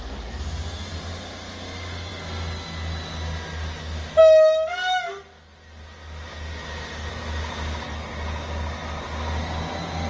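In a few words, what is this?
train horn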